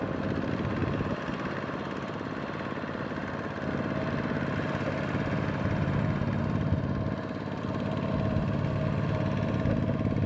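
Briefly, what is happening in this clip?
Single-cylinder diesel engine of a two-wheel walking tractor running steadily while it pulls a loaded trailer through mud.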